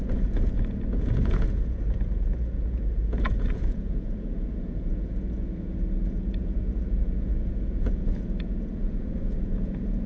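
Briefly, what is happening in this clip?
Vehicle cabin noise while driving on a dirt road: a steady engine hum and tyre rumble, with a few sharp knocks and rattles.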